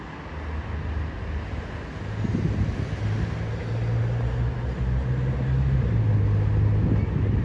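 Wind buffeting the microphone: a gusty low rumble that swells about two and a half seconds in and eases off around eight seconds.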